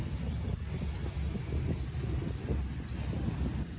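Road traffic: cars and motor scooters passing on a busy street, a steady low rumble of engines and tyres.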